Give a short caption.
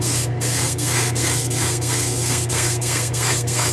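Hand-held paint sprayer hissing as it sprays clear coat, in short bursts with many brief breaks, over a steady low hum.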